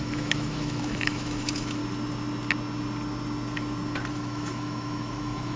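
A steady low hum with a handful of light, sharp ticks scattered through it, most in the first three seconds.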